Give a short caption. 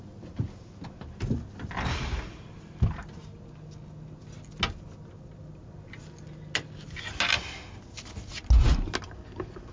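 Scattered light knocks, clicks and rustles of objects being handled on a table in a small room.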